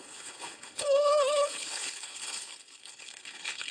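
Plastic wrapping crinkling as a new lawn-mower air filter is handled and taken from a box, with a sharp knock about a second in and a brief wavering tone just after it.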